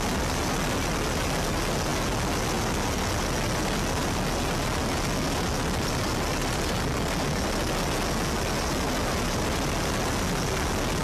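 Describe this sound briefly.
Great Lakes biplane's piston engine and propeller running steadily in flight. Heavy wind rush on the wing-mounted microphone makes it loud and constant.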